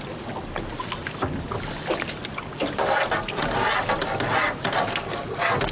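Water lapping against the hull of an anchored boat, a run of small, irregular splashes.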